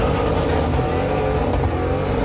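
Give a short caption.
A truck engine running and revving, its pitch rising and falling over a steady low rumble.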